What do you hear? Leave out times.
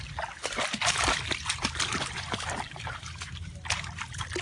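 Shallow stream water trickling and splashing, with irregular sloshing footsteps of people wading through it and brushing through wet vegetation.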